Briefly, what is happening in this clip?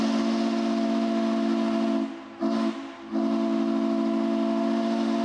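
Steam whistle on Cass Scenic Railroad Shay No. 5 blowing a chord of several tones.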